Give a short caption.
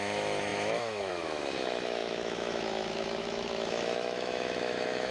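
Two-stroke chainsaw running at high revs while cutting through fallen branches.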